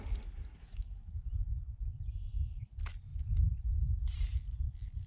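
Wind rumbling on the microphone, over a steady high chirp of an insect pulsing about three times a second. A few brief rustling hisses come through while the angler reels in a hooked fish.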